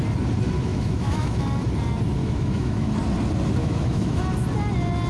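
Steady rumble of a moving bus heard from inside the passenger cabin: engine and road noise at cruising speed.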